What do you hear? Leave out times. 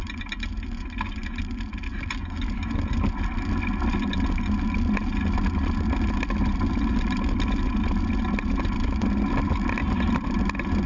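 Dog scooter rolling fast over a dirt trail, with a steady low rumble of wheels and wind on the handlebar-mounted camera's microphone and small rattles from bumps.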